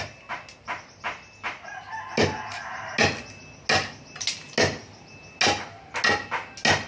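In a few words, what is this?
machete chopping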